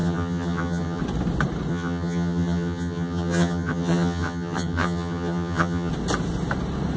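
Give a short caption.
Steady engine and tyre noise heard from inside a moving vehicle's cabin on a wet road, with scattered light clicks and rattles.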